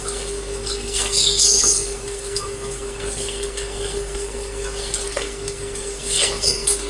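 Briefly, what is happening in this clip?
Spatula stirring squid in a thick sauce in an aluminium wok: scattered wet squelches with light scrapes and a few sharper clicks of the spatula against the pan, over a steady hum.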